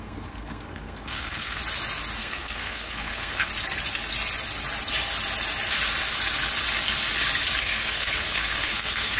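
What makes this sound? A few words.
water tap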